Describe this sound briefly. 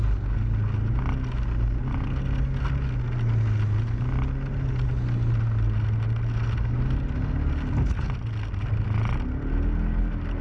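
Engine of a 2015 Polaris RZR XP4 1000 side-by-side, a 999 cc parallel twin, heard from on board as it drives a dirt trail, its pitch rising and falling with the throttle.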